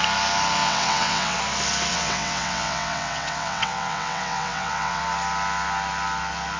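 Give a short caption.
Stand-up commercial lawn mower, which the uploader takes for a Great Dane, running steadily while mowing. Its engine pitch dips and recovers a few times as it works across the lawn.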